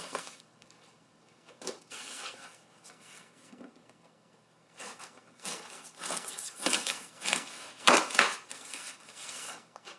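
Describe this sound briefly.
Cardboard shipping box being cut down and torn open with a blade: irregular scraping and ripping of cardboard in bursts with a few pauses and sharp snaps.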